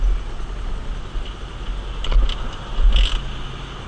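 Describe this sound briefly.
Wind buffeting a helmet-mounted camera microphone in uneven gusts, with a few sharp knocks and clicks.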